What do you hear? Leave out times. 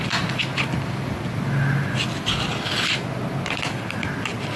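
A pen scratching and tapping on the stiff paper base of a paper cup, heard faintly as scattered sharp clicks and a few short scrapes.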